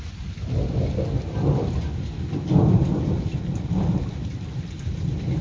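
Rolling thunder rumbling in several swells, loudest about two and a half seconds in, then easing off.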